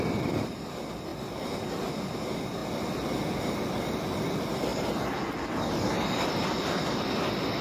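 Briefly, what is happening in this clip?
Handheld gas blowtorch: gas hissing, a click.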